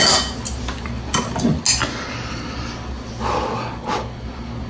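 Metal chopsticks clicking against a ceramic bowl as ramen noodles are picked up: a few sharp separate clicks, after a short louder rustle near the start.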